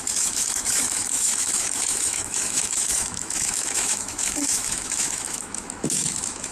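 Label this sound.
plastic wrapper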